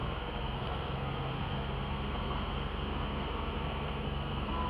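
Small high-wing airplane's engine and propeller droning steadily, heard from inside the cabin.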